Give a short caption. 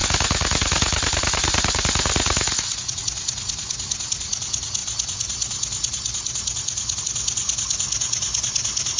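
Miniature V4 steam engine running, its exhaust chuffing in a rapid, even rhythm.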